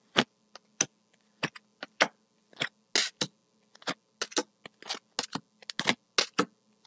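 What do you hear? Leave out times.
Tarot cards being dealt from the deck and laid down on a table.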